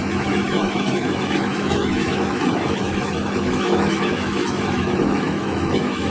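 Water running steadily, a constant rush with a faint low hum under it.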